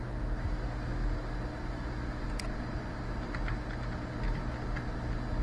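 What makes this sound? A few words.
mouse click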